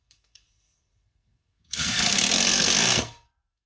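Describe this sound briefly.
Ryobi cordless impact driver driving screws into wood.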